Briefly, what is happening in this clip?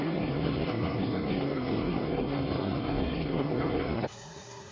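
A combine harvester runs loud and steady beside a truck full of grain.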